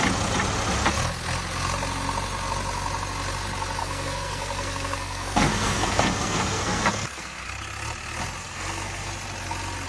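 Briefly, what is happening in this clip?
A heavy vehicle engine running with a steady low rumble.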